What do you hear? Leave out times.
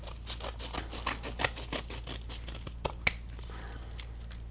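Scissors cutting open a taped paper mailer: a run of small, irregular snips and clicks.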